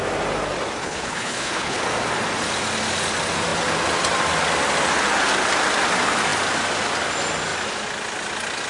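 A car driving past, its engine and tyre noise swelling to a peak about halfway through and then fading. A sharp click comes near the end.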